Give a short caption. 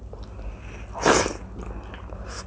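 Close-miked eating: chewing with many small mouth clicks and smacks.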